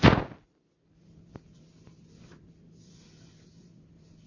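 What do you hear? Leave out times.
Kitchen handling sounds.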